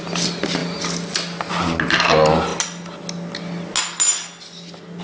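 Plastic supplement tubs, lids and a shaker cup clicking and knocking on a granite countertop as a drink is mixed. About three and a half seconds in comes a sharp clink with a brief high ring.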